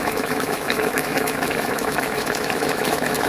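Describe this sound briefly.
Broth of a steamed fish medley bubbling in a pot, a steady simmer with many small pops, the stove having just been switched off.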